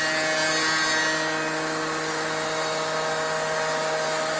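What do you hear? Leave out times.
Large five-axis CNC router milling solid wood: the spindle runs with a steady whine while the cutter hisses through the timber.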